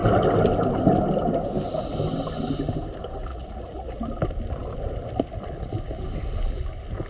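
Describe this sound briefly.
Muffled underwater sound beside a diver on a closed-circuit rebreather.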